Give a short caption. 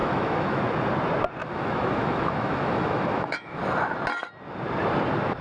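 Steady rush of flowing river water throughout, with a knife chopping through cucumber onto a wooden cutting board.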